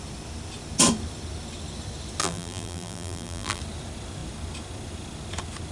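A few sharp clicks over a faint low room hum: one loud click about half a second in, then three fainter ones spread over the following seconds.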